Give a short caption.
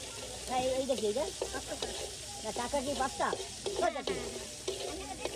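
A flat metal spatula stirs and scrapes pieces of fish around a wok-shaped karai, with oil sizzling underneath.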